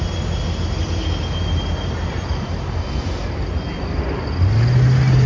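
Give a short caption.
Bilevel passenger cars rolling past at close range, with loud wheel-on-rail rumble and clatter, while a grade-crossing bell rings steadily.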